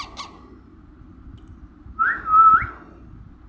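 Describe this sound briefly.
Green parakeet chick calling while being hand-fed: short runs of rapid chattering pulses alternating with three loud squawks that rise and hook in pitch, the food-begging calls of a young parrot.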